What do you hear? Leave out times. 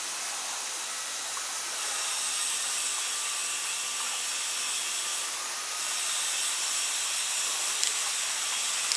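Steady outdoor background hiss.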